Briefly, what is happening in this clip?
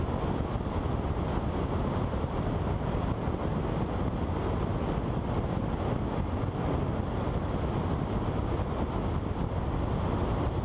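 Steady, loud rushing of airflow buffeting the onboard camera's microphone on a Skywalker FPV plane in a dive.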